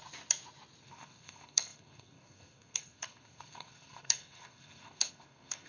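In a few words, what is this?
camera knob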